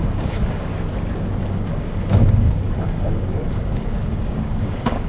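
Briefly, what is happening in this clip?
Small boat's outboard motor running steadily at low speed, with wind noise on the microphone.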